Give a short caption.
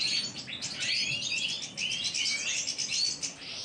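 European goldfinch singing: a continuous, fast stream of twittering chirps and trills that runs without a break.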